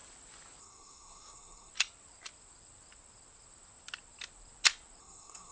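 Crickets chirring steadily in a high, even band. A few sharp clicks from the 9mm Hi-Point C9 pistol being handled before firing fall over it, the loudest about four and a half seconds in.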